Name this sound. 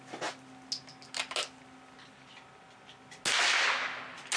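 rifle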